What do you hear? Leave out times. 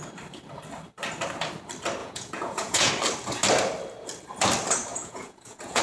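Scattered clicks, knocks and scrapes of tubes being handled and fitted into the sockets of a ceiling light fixture.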